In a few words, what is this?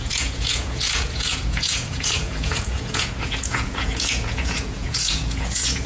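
cat chewing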